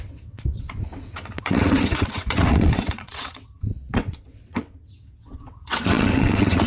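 Pull-start attempts on a Hitachi RB24EAP 24cc two-stroke leaf blower: two pulls of the recoil starter, each cranking the engine in a loud burst about a second and a half long, with a few clicks between them. The starter is stiff to pull.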